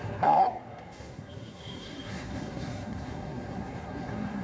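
Street traffic running steadily, with a short, loud car horn toot about half a second in.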